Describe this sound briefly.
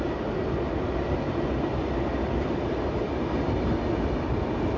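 A heritage passenger train crossing a railway bridge.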